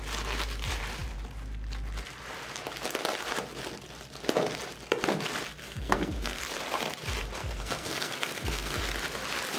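Bubble wrap crinkling and crackling as hands handle it and pull it off a wrapped part, with a few louder crunches in the middle and a sharp one near the end.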